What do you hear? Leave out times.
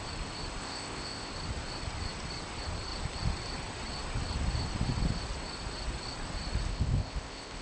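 Shallow river running over a stony bed in a steady rush.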